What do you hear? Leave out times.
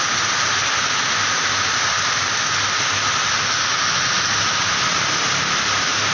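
Steady rain falling, an even hiss of drops, with a thin steady tone underneath.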